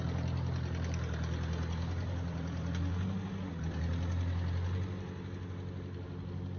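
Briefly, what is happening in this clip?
1955 Ford 600 tractor's 33 hp four-cylinder gasoline engine running steadily at low speed as the tractor drives.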